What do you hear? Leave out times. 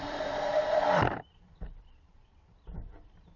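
Cordless drill driving screws into a pickup's tailgate liner.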